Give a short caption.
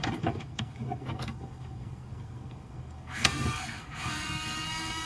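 Knocks and clicks as a plastic speaker adapter ring is handled against a car door panel.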